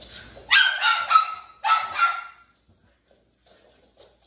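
Dog barking excitedly in two short runs of loud barks, the first about a second in and the second just before the midpoint.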